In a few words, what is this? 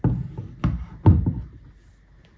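screwdriver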